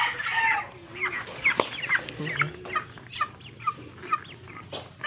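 Broiler chickens in a wire cage clucking and giving short squawks. A loud drawn-out call ends about half a second in.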